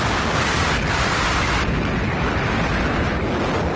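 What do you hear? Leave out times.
Wind rushing over the microphone of a camera in a moving road vehicle, with steady low road and engine rumble beneath.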